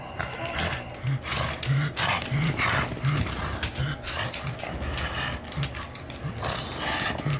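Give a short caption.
Pug growling in short low bursts again and again while tugging at a plush toy, with scuffling and rustling as dog and toy are jerked about.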